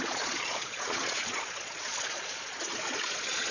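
Shallow river water running and trickling over rocks, with light irregular splashes.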